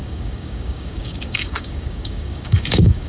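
Small scissors cutting out paper stickers from a sticker sheet: a few faint, sparse snips, the loudest about two and a half seconds in.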